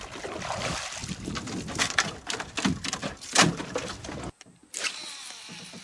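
A freshly landed fish thrashing, with loud, irregular knocks and thuds against a wooden boat hull, for about five seconds. After an abrupt cut comes a fishing cast: a swish of the rod, then the baitcasting reel's spool whirring and dying away.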